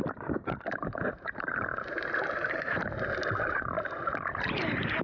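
Water sloshing and gurgling around a camera held underwater, muffled, with many scattered clicks and knocks.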